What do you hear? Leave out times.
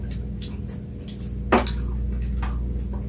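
Eating utensils, spoons and chopsticks, clicking now and then against bowls and plates at a meal table.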